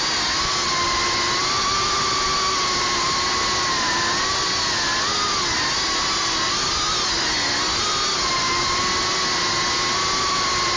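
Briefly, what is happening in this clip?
5-inch FPV quadcopter's brushless motors and propellers whining loudly over heavy rushing hiss, as heard from the camera on board.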